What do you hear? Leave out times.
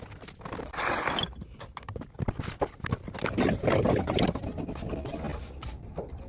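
Hand tools cutting wood: a chisel paring end grain with scattered clicks and short scrapes.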